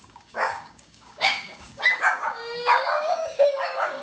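A young girl crying after shutting her fingers in a cabinet: a few short sobs, then one long wail starting about two and a half seconds in.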